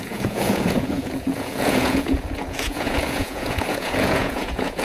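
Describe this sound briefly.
A sack of deep-fill self-levelling compound rustling and crinkling as it is emptied into a bucket of water, the powder pouring out with it.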